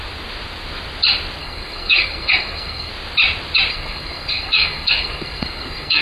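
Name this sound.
animal call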